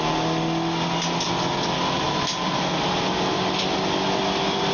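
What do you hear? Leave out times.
Volkswagen Racing Cup car's engine heard from inside the caged cockpit, revving up through the gears and dropping back on shifts and braking, with rising and falling pitch.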